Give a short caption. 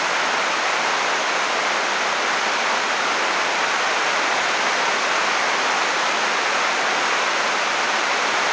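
Heavy rain falling on a greenhouse roof of 80-micron UV plastic sheeting, a steady, even hiss that does not let up.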